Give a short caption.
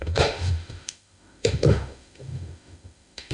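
Handling noise on a wooden desk: four separate knocks and clatters as a small plastic box is moved and a thermal paste syringe is picked up.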